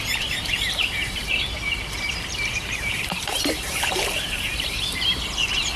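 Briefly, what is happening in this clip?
Birds chirping over a steady outdoor background hum.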